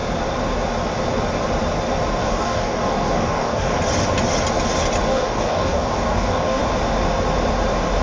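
Steady cockpit noise on a Boeing 737-800 flight deck during descent on approach: a constant rush of air and machinery, with a few short high hisses about halfway through.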